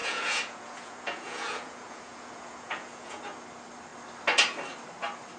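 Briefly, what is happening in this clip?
Spatula scraping across a hot flat-top griddle in a series of short strokes.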